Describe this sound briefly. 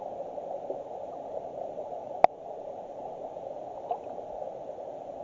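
Stream water flowing, heard underwater as a steady, muffled rushing.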